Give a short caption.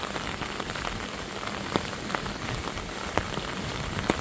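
Steady rain falling on wet grass and a dirt path.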